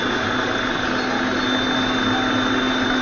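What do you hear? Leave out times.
Electric stand mixer running steadily at speed 3 with its wire whisk, beating eggs with powdered sugar: an even motor hum with a faint high whine.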